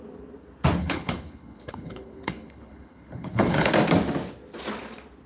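Plastic knocks and clicks from handling an Indesit condenser dryer's door and water-container drawer: a sharp knock about half a second in, a few clicks, then a scraping plastic rattle around three and a half seconds in as the water container is slid out of its drawer.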